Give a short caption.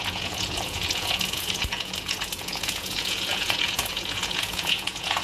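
Sago papad deep-frying in hot mustard oil in a kadhai.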